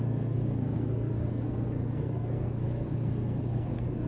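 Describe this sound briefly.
Honda CB500X's 471 cc parallel-twin engine running steadily under way.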